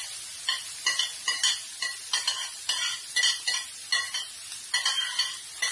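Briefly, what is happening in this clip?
Diced carrot, chopped onion and chili sizzling in hot olive oil in a pan, with many short clicks and scrapes of a utensil stirring against the pan.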